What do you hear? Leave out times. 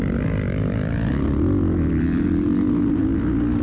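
Motocross bike engine running hard during a race, its pitch rising and falling again and again as the rider revs and shifts, over a constant low rumble.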